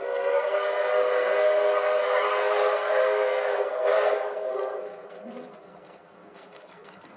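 Steam locomotive whistle sounding one long, steady blast of several tones together for about five seconds, then fading away.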